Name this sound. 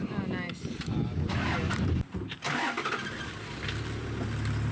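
vehicle engine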